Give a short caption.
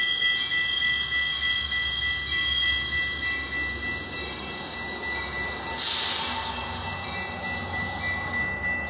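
Metra MP36 diesel locomotive running light past the listener.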